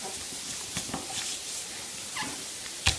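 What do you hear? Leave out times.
A sheet of A4 office paper being folded and creased by hand on a wooden table.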